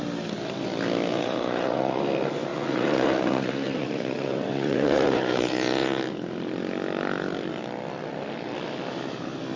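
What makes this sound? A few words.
motorcycle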